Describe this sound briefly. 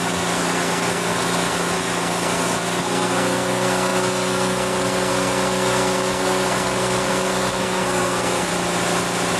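Inboard tow boat's engine running at wakeboarding speed, pulling a rider, over a steady rushing hiss of the wake.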